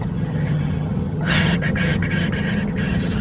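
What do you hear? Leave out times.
Steady low hum of a car idling, heard from inside the cabin.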